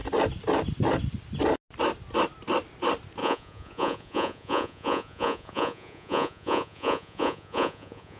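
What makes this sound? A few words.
coconut grater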